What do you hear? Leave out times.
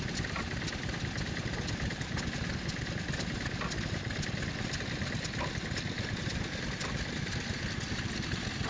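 Yanmar NS40-G single-cylinder diesel running steadily under load, driving a double wooden-pestle karausu through a worm reduction gear.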